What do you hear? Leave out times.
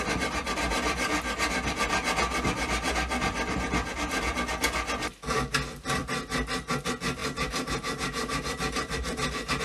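Back-and-forth scraping strokes of a hand tool working a part of a metal lamp.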